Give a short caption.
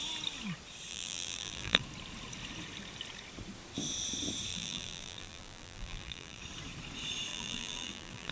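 Scuba divers breathing through their regulators underwater.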